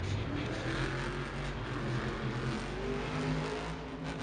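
Monster truck engine revving hard, its pitch climbing over a few seconds as the truck charges at a dirt jump and leaves the ground.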